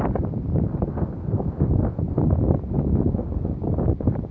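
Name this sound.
wind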